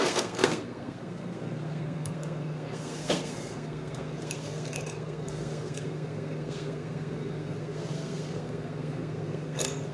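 Hand work on a steel plate assembly: a brief shuffle at the start, a single sharp metallic click about three seconds in, and faint small clinks. A steady low hum comes in about one and a half seconds in.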